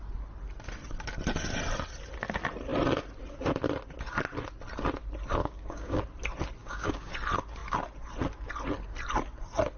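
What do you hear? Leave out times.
A person biting and chewing a frozen block of shaved ice: a dense, irregular run of sharp, brittle crunches.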